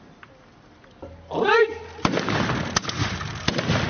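A long shouted command, then three sharp reports from Japanese matchlock muskets (tanegashima) fired in a ragged sequence about two-thirds of a second apart, the first shot the loudest.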